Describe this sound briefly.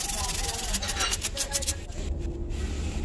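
Toothbrush bristles scrubbing a Bluetooth speaker's circuit board to clean it with isopropyl alcohol: a rough brushing hiss in several stretches with short pauses.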